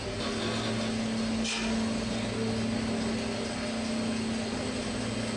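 Schindler passenger lift travelling up two floors: a steady drive hum starts just after the start and stops near the end, with a single click a little under two seconds in.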